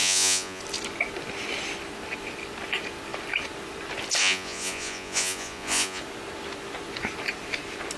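A person slurping up forkfuls of spaghetti and chewing wetly: a short slurp just after the start and another about four seconds in, with small clicks and smacks of chewing in between.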